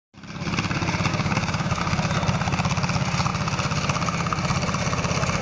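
V-8 mini rod pulling tractor engine running steadily, with a rapid, even firing beat and no revving.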